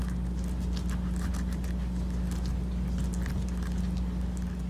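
Spoon spreading tomato ketchup over an egg chapati on a plate: faint, scattered soft scrapes and light ticks over a steady low hum.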